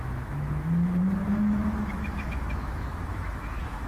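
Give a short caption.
Outdoor ambience.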